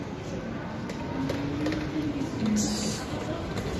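Shopping-mall background hubbub with faint distant voices, and a short hiss about three seconds in.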